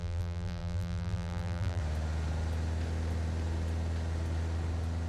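Piper PA-18 Super Cub's 150-horsepower engine and propeller running steadily as the floatplane rolls along a runway, close to the camera on the wing strut.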